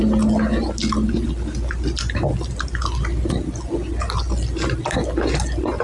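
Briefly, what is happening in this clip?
A man chewing crinkle-cut french fries with his mouth, with irregular small wet clicks and smacks.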